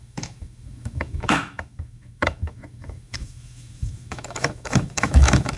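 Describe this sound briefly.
Precision screwdriver working the small screws of a Dell G15 laptop's plastic back panel.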